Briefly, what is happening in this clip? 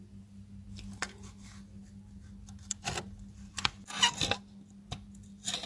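Masking tape and a plastic model car body being handled by gloved hands.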